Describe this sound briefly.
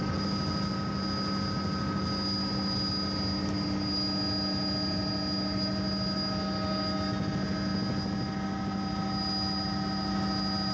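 Helicopter in cruising flight heard from inside the cabin: a loud, steady drone of engine and rotors with several constant tones, including a high whine, that hold level throughout.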